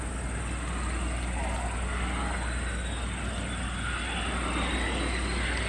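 Boeing F/A-18F Super Hornet jet fighter on landing approach with gear down, its twin General Electric F414 turbofans running with a steady jet noise. A faint high whine dips and then rises near the end.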